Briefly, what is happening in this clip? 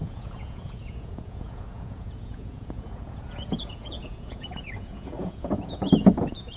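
Birds chirping briefly outdoors over a steady high hiss.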